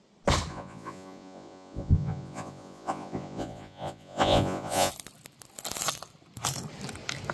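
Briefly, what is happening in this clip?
Sledgehammer blows on a test piece of plywood and glass-fibre composite.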